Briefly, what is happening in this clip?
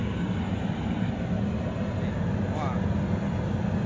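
Riello R40 G10 oil burner firing: the flame and its blower fan make a loud, steady rushing noise that does not change. This is the repaired burner holding a stable flame instead of cutting out.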